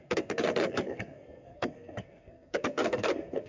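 Aerial fireworks shells bursting overhead: sharp bangs in rapid clusters, about half a second in and again about two and a half seconds in, with single bangs between, each cluster followed by an echo.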